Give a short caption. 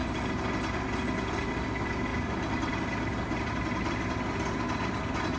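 Hydraulic vibratory pile driver running steadily, shaking a steel H-pile down into sandy ground: a loud, constant machine drone with steady high whining tones.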